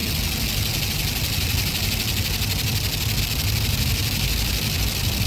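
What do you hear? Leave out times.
Electromechanical flip-dot display running test patterns, its small magnetic discs flipping between black and yellow.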